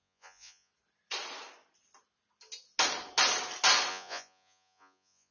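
Rubber mallet tapping a snap pin down into the steel leg pocket of a cart corral. Four sharp knocks come in all: one about half a second in, then three in quick succession from about two and a half seconds in, and the steel frame rings briefly after them.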